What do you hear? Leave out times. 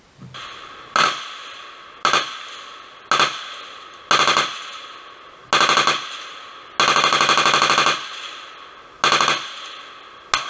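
Handgun shots at an outdoor range.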